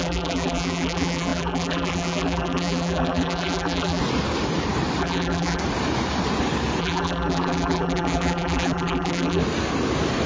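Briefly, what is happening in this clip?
Tubewell water gushing steadily from two pipes into a concrete tank, a heavy constant rush and splash, with a steady low machine hum underneath.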